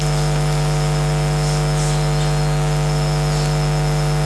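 Steady electrical mains hum with a buzzy string of overtones, strongest in a low drone, unchanging throughout.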